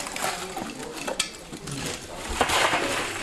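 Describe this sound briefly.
Red-hot charcoal being raked out of a kiln with an iron rake.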